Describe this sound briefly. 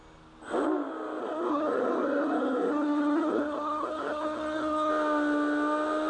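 Electric RC boat motor on an 8S battery bench-running its greased flex shaft.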